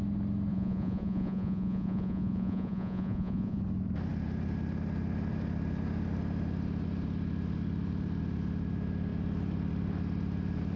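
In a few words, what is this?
motorcycle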